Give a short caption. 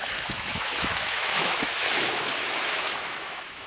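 Small Baltic Sea waves washing onto a sand-and-pebble shore.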